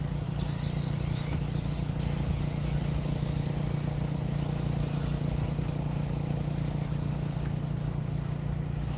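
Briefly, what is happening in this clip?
Electric short-course RC trucks running on a dirt track: faint motor whines rising and falling over a steady low hum.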